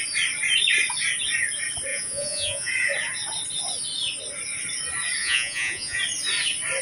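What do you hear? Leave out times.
Birds chirping in the background, many short high chirps with lower calls now and then.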